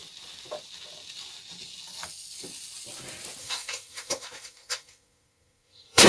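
A firecracker fuse burning inside a paper-and-cardboard model cannon makes a faint hiss with scattered crackles. Near the end the firecracker charge fires the cannon with a single short, loud bang.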